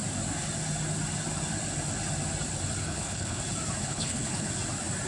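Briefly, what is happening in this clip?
Steady low engine hum and rumble.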